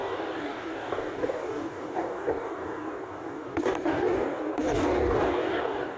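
Aerial firework shells bursting: a few faint pops, then two loud bangs about four and five seconds in, each followed by a rumbling echo that fades away.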